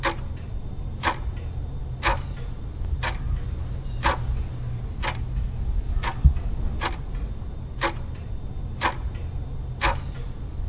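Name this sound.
clock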